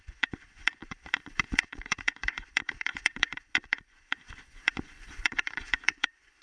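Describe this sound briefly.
A dog running through snow, heard through a camera strapped to its harness: a rapid, irregular stream of crunching footfalls and knocks of the mount jolting with each stride.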